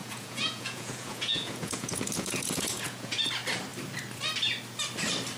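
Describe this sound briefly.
Small poodles play-wrestling, giving short, high-pitched whines and squeaks in quick bursts.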